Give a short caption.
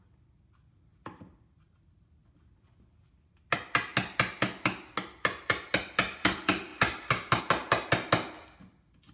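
Hammer striking a wood chisel, chopping a mortise for lock hardware in a wooden door. There are scattered single blows and short clusters.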